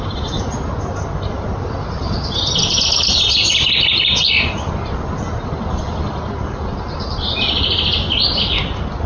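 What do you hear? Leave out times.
High-pitched animal calls from birds or insects.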